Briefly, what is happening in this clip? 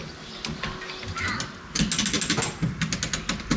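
A few metal knocks and clunks at the boat trailer.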